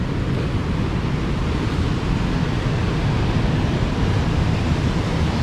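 Steady rush of flowing water, growing slightly louder.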